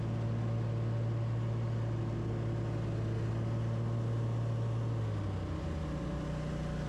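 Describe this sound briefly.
Riding lawn mower engine running steadily while mowing.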